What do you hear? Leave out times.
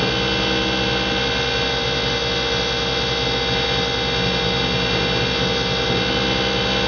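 Wood lathe running at speed, a steady motor whine of several tones, with light scraping now and then as the spinning resin-and-wood stopper blank is shaped.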